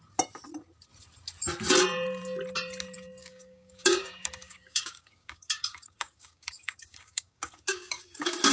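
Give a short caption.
A steel spoon clinks and scrapes against a glass bowl as ground spices are mixed into a paste.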